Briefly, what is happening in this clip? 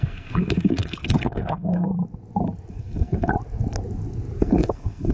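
Muffled water sloshing and rumbling around a GoPro 5 housing on a full-face snorkel mask as the snorkeler swims, with irregular knocks and crackles.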